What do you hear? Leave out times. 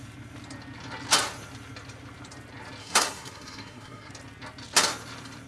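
Feed truck's engine idling steadily.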